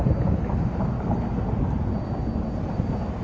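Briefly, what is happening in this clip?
Street traffic.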